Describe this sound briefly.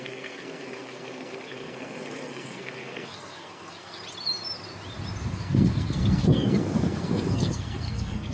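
Open-air countryside ambience with small birds chirping.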